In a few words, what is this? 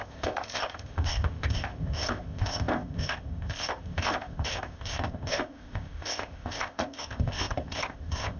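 ratchet wrench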